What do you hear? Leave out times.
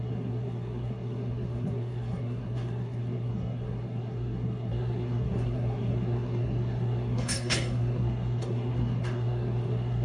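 Steady hum of an air conditioner running in a small garage.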